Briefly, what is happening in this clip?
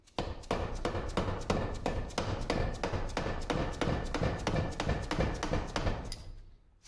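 Rapid, steady hammer blows on a steel punch driving a part out of a cast-iron lathe apron: sharp metal-on-metal knocks with a ringing tone. They come in four long runs with short pauses between them.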